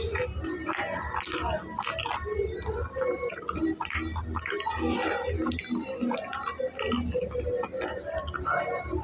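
A man chewing a mouthful of fried pakoras close to a clip-on microphone: irregular crunchy clicks and mouth noises, a few sharper crunches standing out.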